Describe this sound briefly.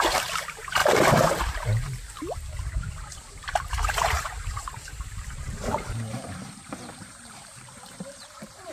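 Hands splashing in shallow water while catching fish by hand, in several irregular bursts, with quieter trickling water between them.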